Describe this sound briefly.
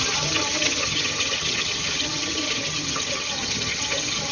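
Sliced onions going into hot oil and spices in a pressure cooker, sizzling and frying.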